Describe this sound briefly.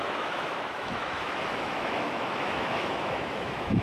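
Steady rushing of wind and small waves lapping along the shore.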